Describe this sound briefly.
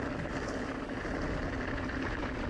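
Mountain bike on the move.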